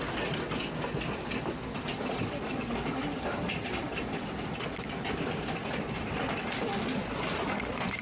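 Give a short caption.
Large hailstones, marble to golf-ball size, pelting pavement and parked cars: a steady clatter of many sharp hits over a dense hiss.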